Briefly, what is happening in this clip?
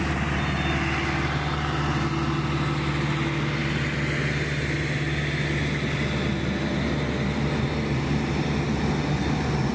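Heavy road-paving machinery running steadily: the diesel engines of a tracked asphalt paver, a dump truck and a tandem roller, working together.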